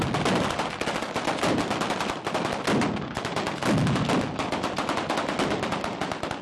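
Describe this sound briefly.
Ground-level firecracker battery (Italian 'batteria') going off at close range.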